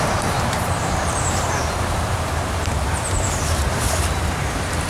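A bird's high call sliding downward, heard about three times, over quiet woodland background with a few light clicks and rustles of gear being handled.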